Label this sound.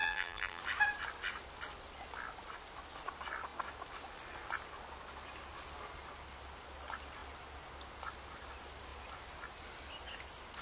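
waterbird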